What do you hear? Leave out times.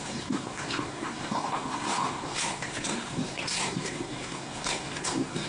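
A small dog chewing a mouthful of dry food: a few faint, scattered crunches.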